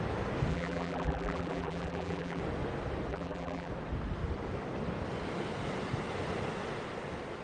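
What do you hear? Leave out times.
Small sea waves breaking and washing in, a steady surging wash, with wind gusting on the microphone.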